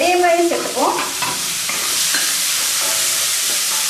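Chopped onions frying in hot oil and ginger-garlic paste in an iron kadai, with a steady sizzle that swells about two seconds in as they are stirred with a wooden spatula.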